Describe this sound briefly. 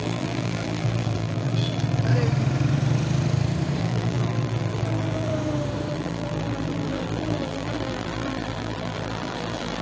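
Truck engines working hard up a steep, rough dirt climb, a steady low rumble with tyre and road noise, growing louder as the trucks come nearer, with people's voices alongside.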